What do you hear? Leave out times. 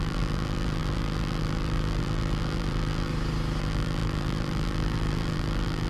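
Engine of a LUKAS hydraulic rescue-tool power unit running steadily at one constant speed.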